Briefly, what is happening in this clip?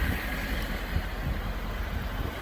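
Ford Super Duty pickup's engine idling, a steady low rumble that slowly grows fainter.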